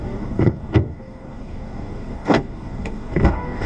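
Steady low hum of an idling car, heard from inside the cabin, with a few short clicks and knocks, the loudest about two and a half and three and a half seconds in.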